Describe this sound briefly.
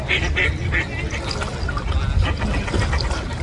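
Mallards calling.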